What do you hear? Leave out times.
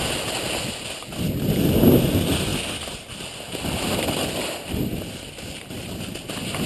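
Skis scraping and hissing over snow while wind buffets an action camera's microphone.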